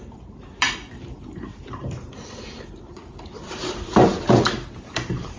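Eating sounds at a table: a few sharp clicks and knocks of tableware, the two loudest close together about four seconds in, over quiet chewing.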